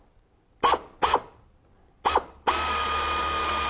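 Sioux Tools pneumatic air drill: three short trigger blips that spin up and die away, then, about two and a half seconds in, a steady high whine as it runs at full speed, drilling a hole through the aluminium flaperon bracket and wing rib.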